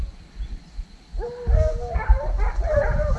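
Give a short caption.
A pack of hunting dogs barking and baying on the trail of wild boar.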